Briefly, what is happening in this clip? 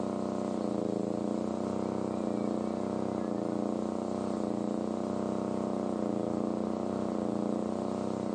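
A small engine running steadily.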